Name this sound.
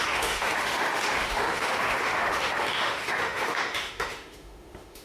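applause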